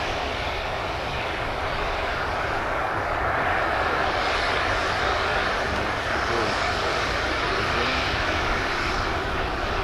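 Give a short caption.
Boeing 747-400's four turbofan engines at takeoff thrust during the takeoff roll.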